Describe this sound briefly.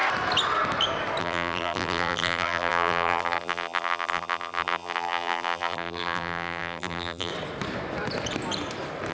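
Basketball game sounds: a ball bouncing on the court amid many overlapping, indistinct voices of players and spectators.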